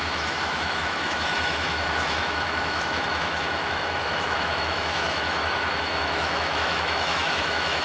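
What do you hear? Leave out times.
A freight train running past on the track, a steady mixed rumble and rolling noise with a few steady high tones in it.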